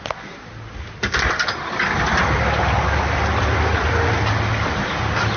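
A click, then a few sharp knocks about a second in as a house's front door is opened. Then the steady hiss of heavy rain comes in from outside, with a low rumble underneath.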